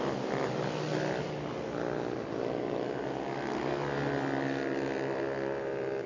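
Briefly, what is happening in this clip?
Engines of small racing ATVs running hard as two quads race through the corners, the pitch rising and falling with the throttle.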